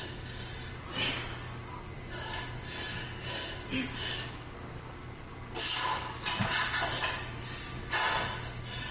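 A woman breathing hard through a set of dumbbell exercise, with short forceful breaths out every second or two and a longer run of them about two-thirds of the way through.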